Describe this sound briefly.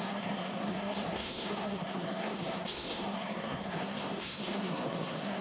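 Automatic vertical form-fill-seal pouch packing machine running, bagging masala powder into foil sachets: a steady mechanical hum with clicks, and a short hiss of air.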